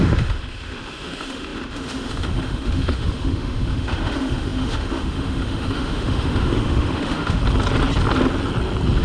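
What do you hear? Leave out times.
Wind buffeting the microphone over a steady low rumble of movement along a dirt trail, with scattered knocks.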